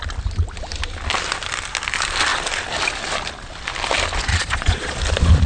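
Bare hands digging and scooping through wet mud and plant roots, with irregular squelching and splashing. A low rumble runs underneath and is loudest near the end.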